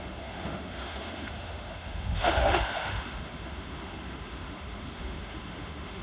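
A single loud splash of water about two seconds in, over a steady background of wind and lapping water at a lagoon.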